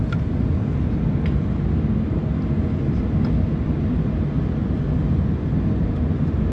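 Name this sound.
motor fan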